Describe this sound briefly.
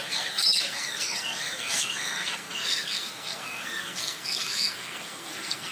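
Parrots calling.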